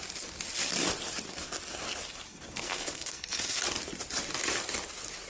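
Fabric and padded dividers of a camera/FPV backpack rustling and crinkling as hands rearrange gear inside it, with irregular soft handling noises and a louder rustle about a second in.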